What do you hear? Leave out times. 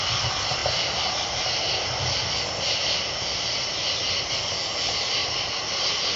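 Night insect chorus: a steady, high, pulsing trill of crickets and similar insects.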